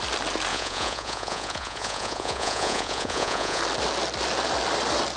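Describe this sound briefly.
Brown packing paper being torn and crumpled by hand: a continuous crinkling, ripping rustle with a few short pauses.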